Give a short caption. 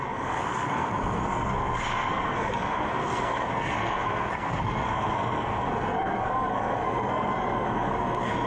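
Steady loud rushing noise of an ice rink during a hockey game, with a few sharp clacks from play.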